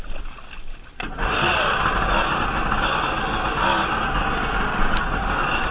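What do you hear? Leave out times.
Kawasaki JS440 stand-up jet ski's two-stroke twin engine running under way, with water rushing along the hull and wind on the camera microphone.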